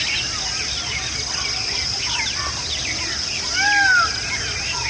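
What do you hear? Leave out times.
Outdoor bird chorus: many small birds chirping over a steady high insect drone.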